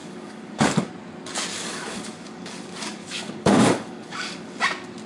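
Plastic packaging rustling as a shrink-wrapped parcel is handled, with two thumps of the parcel against a table, the louder one about three and a half seconds in.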